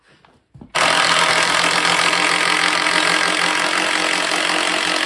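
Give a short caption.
Cordless impact driver hammering 6-inch by 1/4-inch lag screws into a wooden frame: a few short bursts.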